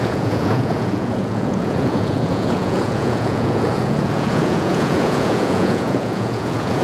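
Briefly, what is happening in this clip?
Motor yachts running past at speed: a steady rush of hull spray, wake and surf, with wind on the microphone.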